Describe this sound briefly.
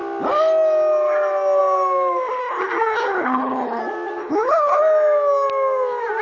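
A beagle howling.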